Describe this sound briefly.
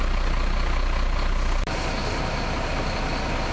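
Heavy vehicles running.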